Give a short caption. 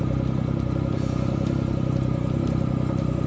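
Triumph Speed Triple 1050S's inline three-cylinder engine running at steady revs on the move.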